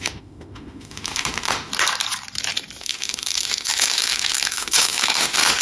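Foil wrapper of an Upper Deck hockey card pack being torn open and crinkled by hand: crackling that starts about a second in and grows louder.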